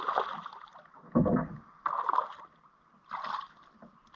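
A small hooked fish splashing at the water's surface as it is reeled in beside a kayak, in several short bursts about a second apart. One low thud comes about a second in.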